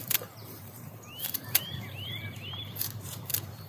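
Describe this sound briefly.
Fresh green stems snapping and leaves being stripped by hand, a dozen or so crisp snaps at irregular intervals.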